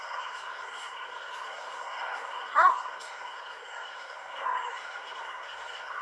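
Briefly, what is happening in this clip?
Indian scops owl calling.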